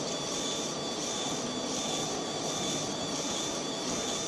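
Raycus 20 W fiber laser marking machine running while it engraves a photo onto a card: a steady whirring noise with a faint high-pitched whine.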